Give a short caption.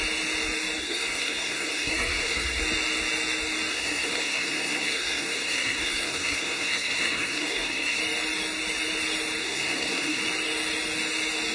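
TIG welding arc burning steadily on steel pipe while filler rod is fed into the weld pool during the cap pass: an even hiss with a constant low hum underneath.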